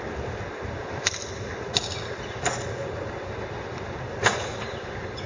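Sharp metal knocks and clanks from metal concrete foundation wall forms being stripped, four of them at irregular intervals, the loudest about four and a half seconds in, over a steady low outdoor rumble.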